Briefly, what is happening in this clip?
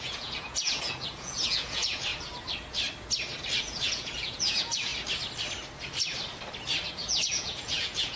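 Birds chirping in a continuous chatter of short, high notes.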